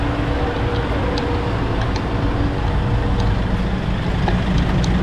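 Motorcycle running on the move: a steady low engine rumble under an even rush of noise, with faint steady hum tones.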